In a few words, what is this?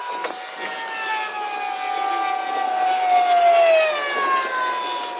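engine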